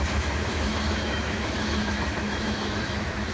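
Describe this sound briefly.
Loaded ethanol tank cars of a freight train rolling past: steady rumble of steel wheels on the rails with a clickety-clack over the rail joints.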